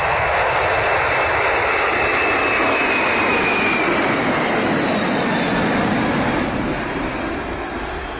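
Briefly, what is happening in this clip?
Boeing 747 Dreamlifter's four turbofan engines at takeoff thrust through the takeoff roll and liftoff: a steady jet rumble with a high whine that grows louder as the aircraft approaches.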